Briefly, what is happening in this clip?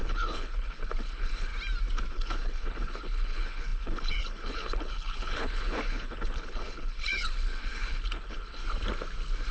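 Stand-up paddleboard paddle strokes in calm sea water.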